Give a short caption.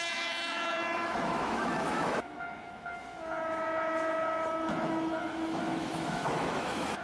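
Keihan Railway electric trains sounding their horns.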